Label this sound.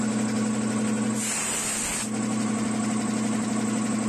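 air compressor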